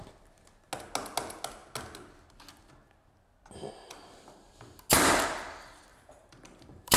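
Pneumatic brad nailer driving brad nails into a wooden jamb extension: two loud sharp shots, about four and a half seconds in and again near the end, each with a noisy tail that dies away over about a second. A few lighter clicks and taps come about a half to one and a half seconds in.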